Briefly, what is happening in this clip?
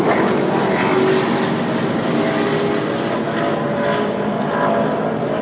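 V8 engines of NASCAR Cup Series stock cars running at a steady, moderate pace, giving a continuous drone whose pitch drifts slowly up and down with no hard revving.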